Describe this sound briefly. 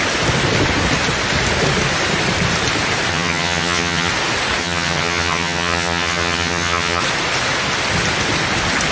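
Heavy rain pouring steadily onto a roof, a dense, even hiss, with low rumbles of thunder swelling and fading a few times.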